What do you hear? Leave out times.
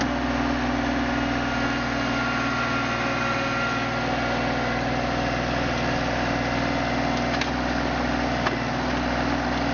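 Compact tractor's three-cylinder diesel engine running steadily under the loader work of backfilling dirt.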